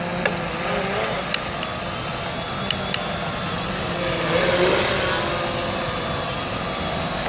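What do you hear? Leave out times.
Quadcopter drone's propellers whining in flight.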